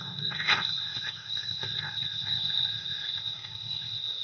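Night chorus of insects trilling steadily on one high note, with a low steady chorus of frogs beneath. A few light clicks and knocks, the loudest about three-quarters of a second in.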